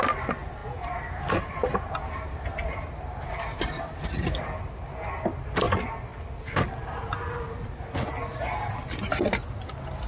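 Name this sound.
firewood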